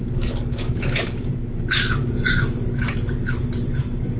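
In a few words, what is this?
snack bag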